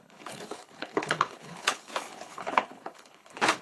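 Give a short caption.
Clear plastic blister tray from a boxed figure being handled, crinkling and clicking in irregular bursts.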